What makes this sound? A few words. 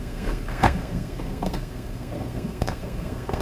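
mouse click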